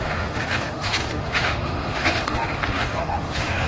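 Light crunching and rustling on wood-chip mulch and dry sticks, short sharp crackles about every half second as people step about and handle sticks, with faint voices in the distance.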